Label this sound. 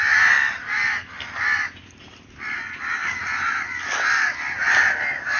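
crow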